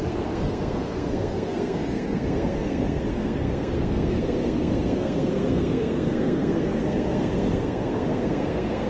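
Steady rush of ocean surf breaking and washing up a sandy beach, with wind buffeting the microphone.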